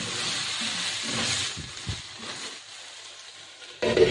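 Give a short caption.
Diced potatoes sizzling as they fry in oil and masala in a non-stick pan, with a spatula stirring and scraping through them in short knocks.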